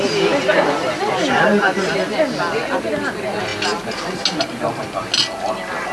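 Indistinct conversation among people at a dinner table. Near the end come two sharp clinks of tableware, about a second apart.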